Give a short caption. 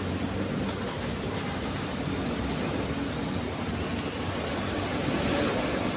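Steady mechanical background noise, a constant rumble and hiss with no sharp events.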